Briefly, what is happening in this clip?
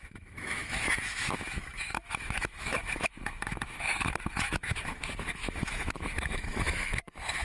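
Honda CR250 two-stroke dirt bike being ridden, its engine revving up and down with wind and bumps buffeting the on-bike microphone.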